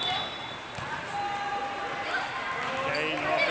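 A referee's whistle blown once and held for about a second at the start. Then children's voices and a basketball bouncing on the wooden hall floor, in an echoing sports hall.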